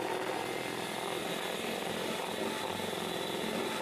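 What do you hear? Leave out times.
Electric hand mixer running steadily with a motor whine, its twin beaters whipping egg whites in a plastic bowl into a thick foam.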